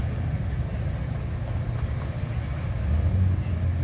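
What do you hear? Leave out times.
Diesel train engine running, a steady low drone whose tones swell and fade slightly.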